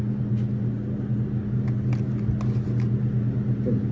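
Steady low mechanical hum, with a few faint light clicks scattered through it.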